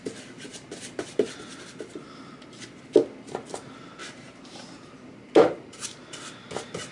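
Chip paintbrush scratching and dabbing paint onto a wooden bunny cutout, a run of short, scratchy brush strokes. Two louder knocks come about three and five seconds in.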